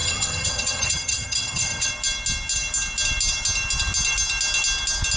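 Railroad grade-crossing bell ringing rapidly and steadily, about eight to ten strokes a second, as a train approaches, over a low, uneven rumble.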